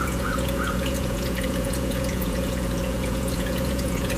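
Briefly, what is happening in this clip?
Small tabletop water fountain trickling faintly and steadily, with light drips, over a low steady hum.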